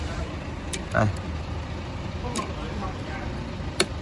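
Steady background noise of street traffic, with a few light plastic clicks as the wiper blade and adapter are handled, the sharpest click near the end.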